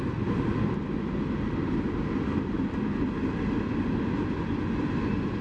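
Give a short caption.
Diesel locomotives on a coal train running, a steady low drone with several held tones above it.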